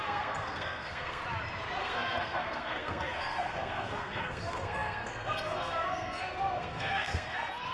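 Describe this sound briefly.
A basketball being dribbled on a hardwood gym floor during live play, with players and spectators calling out and talking, echoing through a large hall.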